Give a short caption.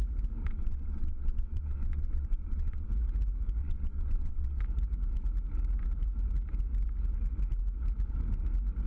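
Steady wind rumble on the microphone of a camera riding on a mountain bike coasting downhill, with the rolling noise of its knobby tyre on asphalt.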